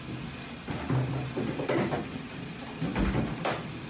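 Kitchen handling clatter: three sharp knocks, the loudest about one and a half seconds in and two lighter ones a little over a second later, as things like a refrigerator door and kitchen items are moved.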